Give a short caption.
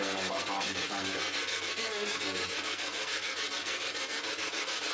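Spirit box radio sweeping through stations: a loud, steady hiss of static broken by faint clicks.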